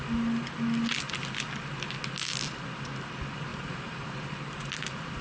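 Hard plastic wobbler lures with treble hooks being handled: a few light clicks and a short rustle about halfway, over a faint low hum, with two brief low tones near the start.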